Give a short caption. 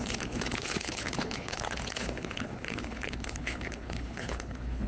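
Convenience-store room tone: a steady low hum with scattered crinkling and crackling.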